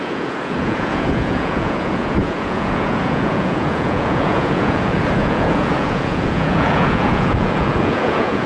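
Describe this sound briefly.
Airliner jet engine noise, loud and steady, with wind buffeting the microphone.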